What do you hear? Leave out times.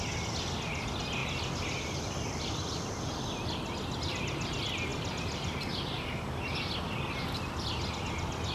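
A dense predawn chorus of many overlapping high chirps and trills from birds and insects in open country, over a steady faint hiss.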